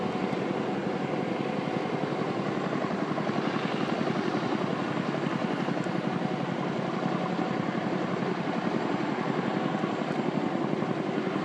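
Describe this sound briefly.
Helicopters in flight, their rotors and turbines running steadily: a Boeing 234 Chinook twin-rotor heavy helicopter with smaller AS-365 Dolphin helicopters, a continuous fast rotor beat.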